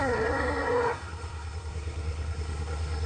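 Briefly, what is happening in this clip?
Diesel locomotives of a freight train running with a heavy, steady low rumble.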